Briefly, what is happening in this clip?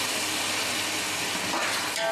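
Chicken pieces sizzling in hot oil with yogurt in a large aluminium pot, while a metal spatula stirs and scrapes them against the pot.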